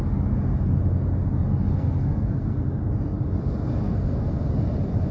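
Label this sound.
rumble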